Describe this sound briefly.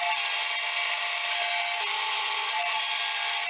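Vertical milling machine running an end mill through a brass bar held in a vise: a few handling clicks.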